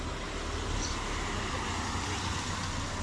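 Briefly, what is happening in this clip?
Steady low road-traffic noise.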